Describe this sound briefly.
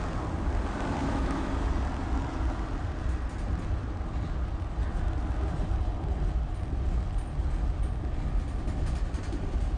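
Freight train rolling past: a steady low rumble with the rattle of the cars on the rails.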